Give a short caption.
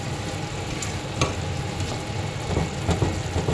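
Chicken livers in soy-and-vinegar adobo sauce sizzling and simmering in a frying pan, stirred with a metal fork that scrapes and clinks against the pan.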